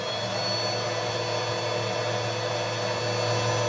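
Stick vacuum cleaner's motor running at full speed with a steady high whine, the whine still rising as it comes up to speed at the very start.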